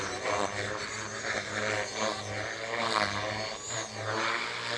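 Align T-Rex 470LT electric RC helicopter in flight, a steady hum of its motor and rotor blades.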